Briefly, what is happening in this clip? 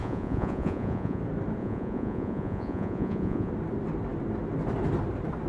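Interior running sound of a Keio 8000 series electric train at a steady speed: a continuous rumble and hum of the wheels and motors, with about half a dozen sharp clicks as the wheels pass over track joints.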